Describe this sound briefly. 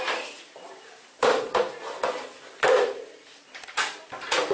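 A series of irregular knocks and clunks.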